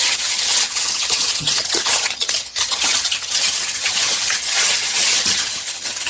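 Plastic packaging crinkling and rustling as bags of diamond painting drills are handled, with many small crackles throughout.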